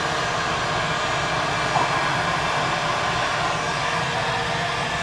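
Electric heat gun running steadily with a constant blowing whir, with a sharp click near the end as it is switched off.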